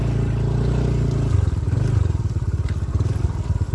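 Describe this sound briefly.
Small motorcycle engine running steadily at low revs.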